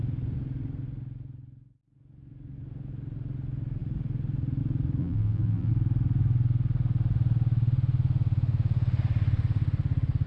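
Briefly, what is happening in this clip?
Royal Enfield Meteor 350's single-cylinder engine running steadily while riding.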